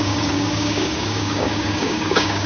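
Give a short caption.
A few light clicks and knocks from the plastic parts of a baby high chair as its tray and seat are handled, over a steady background hum and hiss.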